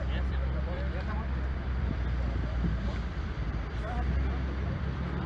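A vehicle engine idling steadily under the talk of several people nearby, who are not clearly understood.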